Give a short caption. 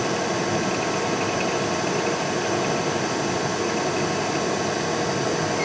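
Milling machine spindle running an eighth-inch end mill through a white plastic block, a steady whine over an even hiss of the cut.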